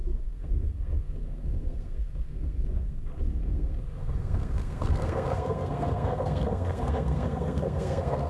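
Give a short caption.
The 2020 Toyota 4Runner TRD Pro's 4.0-litre V6 running at low speed on an off-road trail, with tyres rolling over gravel and rocks. The low rumble swells and falls as the truck moves.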